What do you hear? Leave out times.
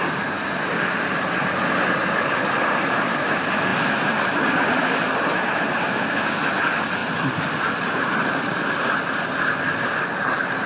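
Steady road traffic noise: an even wash of passing vehicles with no distinct events.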